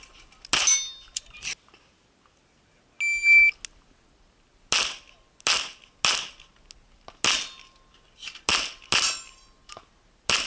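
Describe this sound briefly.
Pistol shots fired in fast strings and quick pairs, dozens in all.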